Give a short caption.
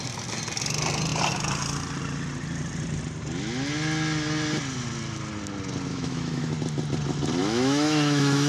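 Small go-kart engine revving up and falling back over and over as the kart drives across snow.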